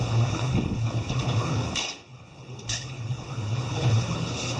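Chain hoist hauling a boat engine: a steady mechanical drone and rattle from its chain and gearing. It drops away briefly about two seconds in, framed by two sharp clicks.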